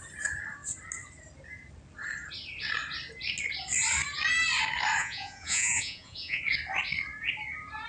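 Small birds chirping and calling, with a fast run of repeated chirps from about two seconds in.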